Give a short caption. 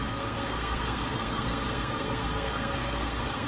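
Tormach 770 CNC mill's spindle running steadily at about 2,300 RPM with a 3/8-inch end mill, under an even hiss of coolant spray. The tool is making its opening laps of an adaptive toolpath around a Hastelloy X block, at most grazing the corners before the full cut engages.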